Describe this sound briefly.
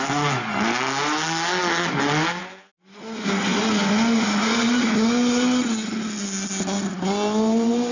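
Rally cars' engines revving hard through tight corners, the pitch climbing and falling with throttle and gear changes, with tyre squeal as the cars slide.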